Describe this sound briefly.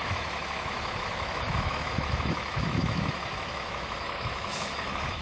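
Caterpillar 3126 inline-six turbo diesel truck engine running at a steady idle.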